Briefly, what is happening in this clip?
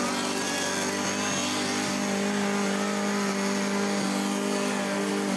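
Small single-cylinder engine of a walk-behind gas lawn mower running steadily at full throttle while cutting grass, a constant drone with only slight rises and falls in level.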